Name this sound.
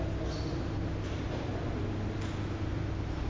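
table tennis ball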